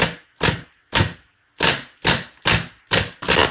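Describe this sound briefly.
Tiny two-stroke nitro model engine being started: about a dozen short bursts come faster and faster.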